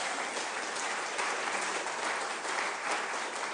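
Audience applauding: many people clapping at a steady strength.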